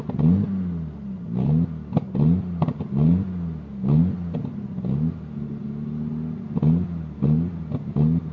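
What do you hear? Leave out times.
BMW E30 320i's straight-six engine through a Supersport aftermarket exhaust, revved while standing.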